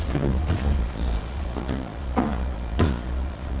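A few knocks and scuffs of a wooden chair shifting on the stage floor, over a steady low hum.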